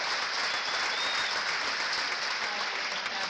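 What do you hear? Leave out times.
Audience applauding.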